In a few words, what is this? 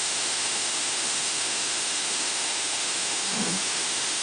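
steam locomotive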